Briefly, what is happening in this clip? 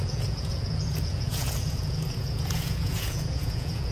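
Outdoor forest ambience: a steady low rumble with a constant thin high-pitched drone, and a few brief rustles.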